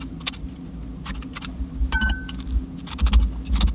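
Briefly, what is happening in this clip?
Steel kitchen scissors snipping wet aged kimchi in a ceramic bowl, with metal chopsticks clicking against the blades: a run of sharp, irregular metallic clicks and snips.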